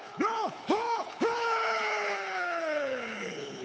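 Ring announcer's amplified voice calling out a fighter's name in drawn-out style: long held vowels, two short syllables, then one long final call that slides slowly down in pitch. Crowd noise lies faintly underneath.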